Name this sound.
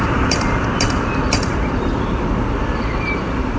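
door knocker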